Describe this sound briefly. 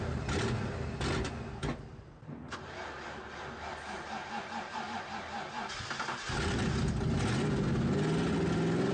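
A demolition trailer-race car's engine runs with revs rising and falling.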